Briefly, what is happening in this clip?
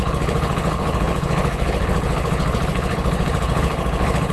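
Outrigger fishing boat's engine running steadily at a constant speed.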